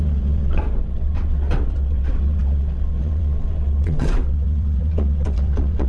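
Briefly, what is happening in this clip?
Inside the stripped cabin of a BMW E30 race car, its naturally aspirated M30 straight-six running at low speed, with a series of sharp clicks and knocks.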